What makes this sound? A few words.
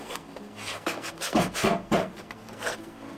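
leather rubbing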